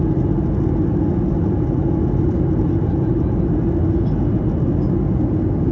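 Jet airliner cabin noise in flight: the steady low drone of the engines and rushing air, heard from a window seat.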